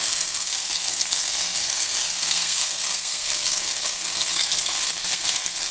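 Pieces of elephant foot yam (karunai kizhangu) deep-frying in hot oil in a kadai: a steady sizzle with fine crackling throughout.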